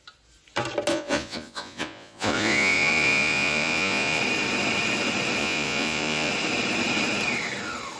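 A few knocks and clicks as the lid goes onto a food processor bowl, then the food processor's motor starts with a quickly rising whine and runs steadily for about five seconds, grinding a cooked chicken and chana dal mixture, before winding down near the end.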